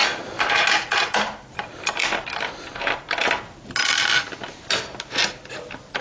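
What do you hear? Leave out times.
Aluminium-extrusion drill press fence and its T-bolt hardware being adjusted and locked down on the T-track table: a string of light metal clicks and taps.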